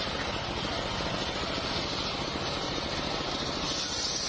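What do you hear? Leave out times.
Large circular sawmill blade ripping lengthwise through a mahogany beam, the machine running steadily under the cut.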